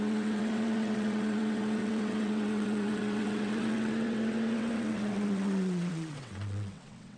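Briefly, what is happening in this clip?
Jeep Wrangler TJ engine revving up and down over and over as it pushes through a mud hole.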